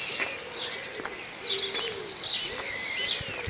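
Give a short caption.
Many songbirds singing together in a continuous chorus of overlapping chirps, trills and phrases.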